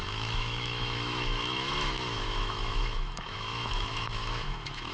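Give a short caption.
Onboard sound of a pit bike engine revving hard, its pitch climbing and dropping again and again as the bike is ridden along a dirt trail, with clattering and knocks from the rough ground.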